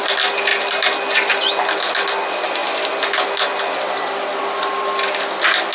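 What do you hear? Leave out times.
Several cats eating from plastic bowls: faint, irregular small clicks and crunches of food against the bowls, over a faint steady hum.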